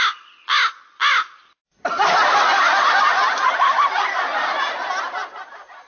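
Three short high giggles about half a second apart, then several people laughing together for about four seconds, tapering off near the end.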